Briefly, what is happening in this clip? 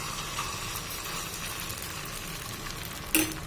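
Moriya and sabudana uttapam batter sizzling steadily in hot oil on a non-stick pan as it is spread into a round.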